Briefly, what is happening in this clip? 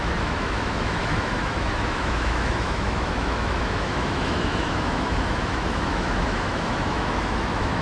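Steady city road traffic on wet asphalt: a continuous mix of tyre hiss and engine rumble, with no single vehicle standing out.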